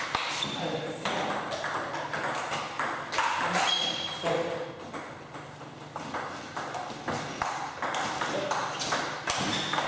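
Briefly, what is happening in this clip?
Table tennis ball being struck back and forth: quick runs of sharp clicks as it hits the rackets and bounces on the table, repeating throughout with short breaks between points.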